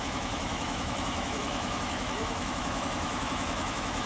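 Engine idling steadily, with an even rapid pulsing.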